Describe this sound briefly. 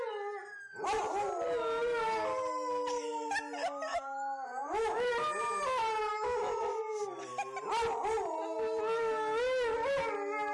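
Dogs howling along with an emergency-vehicle siren, in long, wavering, overlapping howls with brief pauses for breath.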